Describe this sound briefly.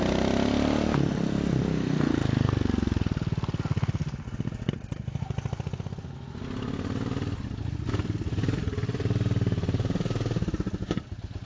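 Royal Enfield Classic 350's single-cylinder engine running as the motorcycle rides in.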